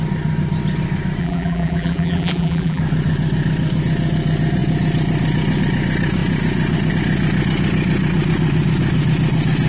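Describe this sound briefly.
CC 203 diesel-electric locomotive approaching along the track with a passenger train, its engine drone growing steadily louder as it nears.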